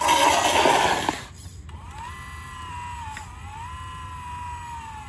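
Electric motor whine of a 1:14 scale RC Caterpillar 988 wheel loader, a high pitched tone that rises and falls slightly as the model is driven and worked. Near the start comes a loud rushing noise lasting about a second.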